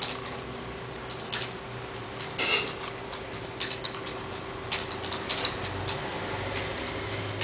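Motorized rotating display stand turning: a steady low hum with irregular light ticks and clicks.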